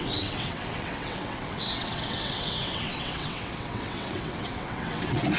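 Small birds chirping and whistling in many short high notes over a steady outdoor background hum. A brief, louder burst of noise comes about five and a half seconds in.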